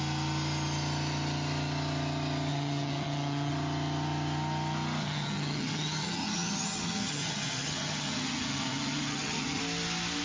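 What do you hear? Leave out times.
Turbocharged Corvette V8 running on a chassis dyno with a faint turbo whistle.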